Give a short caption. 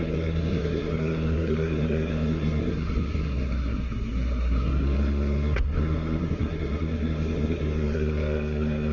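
Sport motorcycle's engine running steadily at low speed as the bike rolls along a gravel lane.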